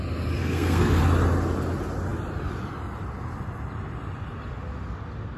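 A car driving past on the road, loudest about a second in, then fading into steady road noise.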